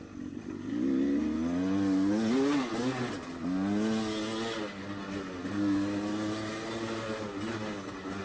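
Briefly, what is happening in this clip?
Sherco enduro dirt bike engine under hard riding, revving up and down over and over as the throttle opens and shuts, with brief drops where it comes off the gas.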